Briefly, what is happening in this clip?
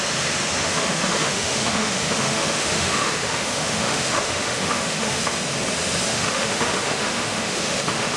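Oxy-acetylene cutting torch with a 1½-inch-rated tip cutting through one-inch steel plate: a loud hiss of the cutting oxygen jet with an irregular sputtering, the sign of the right travel speed for a clean cut with very little slag.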